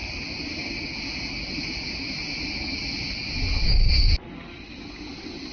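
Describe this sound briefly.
Steady, high-pitched chorus of crickets.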